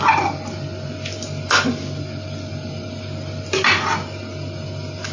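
A metal spoon clinking against ceramic as thick rice pudding is spooned from the slow cooker's pot into a bowl: a few sharp clinks, the loudest about four seconds in, with quiet room tone between.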